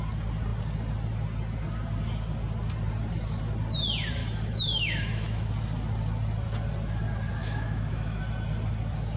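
Infant long-tailed macaque giving two loud, high squeals about a second apart, each falling steeply in pitch.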